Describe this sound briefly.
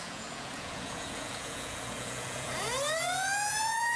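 Fire engine responding with its siren sounding over the truck's engine.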